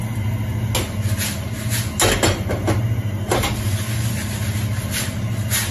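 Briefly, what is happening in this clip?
Whole dried red chillies being dry-toasted in a wok over a gas burner: a steady low hum under scattered light rattles and clacks as the pan is moved.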